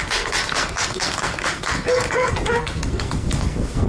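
Spectators clapping in a steady rhythm for about the first two seconds, then a dog gives a few short barks.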